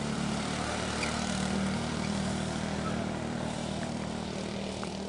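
Small engine of an off-road buggy running on a tyre-lined track, a steady drone.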